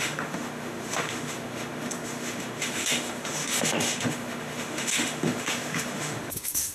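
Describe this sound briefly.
Two dogs play-fighting: scuffling and shuffling with a scatter of short sharp clicks and rattles.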